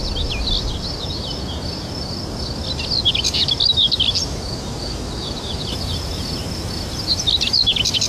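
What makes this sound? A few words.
birds and insects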